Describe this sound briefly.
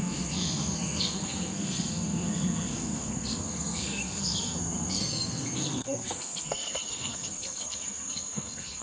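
Steady high-pitched drone of insects.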